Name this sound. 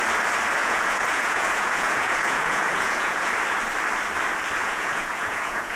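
applause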